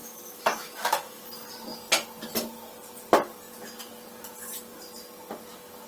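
Steel ladle clinking and tapping against a dosa tawa while dosa batter is spread, about six sharp, irregularly spaced knocks over a faint steady hum.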